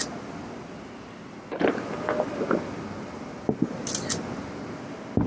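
Distant fireworks shells bursting: a cluster of booms with rumbling echoes about one and a half seconds in, two sharp bangs about three and a half seconds in, and a louder rumbling volley near the end.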